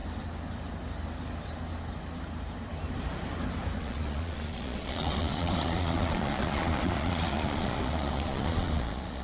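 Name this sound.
wind and waves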